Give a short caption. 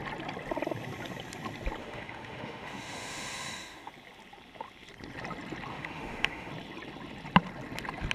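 Scuba regulator breathing heard underwater.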